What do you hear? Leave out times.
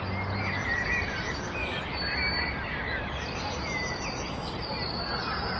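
Several small birds singing and chirping, many quick rising and falling notes, over the steady rush of a waterfall.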